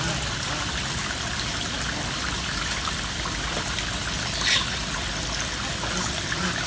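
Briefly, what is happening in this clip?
Steady, faint water noise, like a trickle or light stream.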